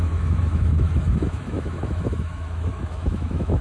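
Wind buffeting a phone microphone outdoors: a steady low rumble with irregular flutters.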